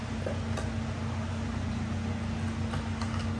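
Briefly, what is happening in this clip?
A dog chewing pieces of ice: a few faint, scattered crunches and clicks over a steady low hum.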